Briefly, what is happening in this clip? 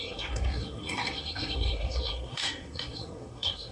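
Rustling and light clicks of items and packaging being handled and unpacked.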